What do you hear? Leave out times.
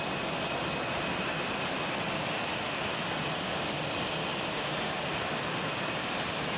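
Boeing 737 turbine noise on the ramp: a steady rushing hiss with a thin high whine held at one pitch, no rise or fall.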